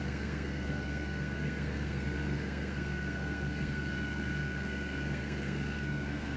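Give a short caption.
Hydraulic conductor puller's diesel engine and hydraulic drive running steadily under test, with a high steady whine over the engine note.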